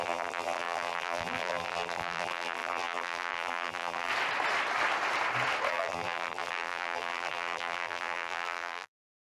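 Audience applauding steadily, easing off slightly over the seconds, and cut off abruptly near the end.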